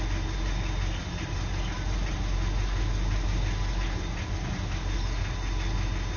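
VW 1.6 BSF four-cylinder petrol engine with a decat exhaust idling steadily while still warming up, heard from inside the car's cabin.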